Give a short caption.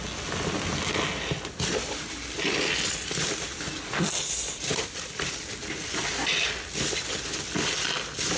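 A foam-soaked kitchen sponge being squeezed and kneaded by hand in thick dish-soap suds. It makes wet squelches and the crackle of bursting bubbles in irregular bursts.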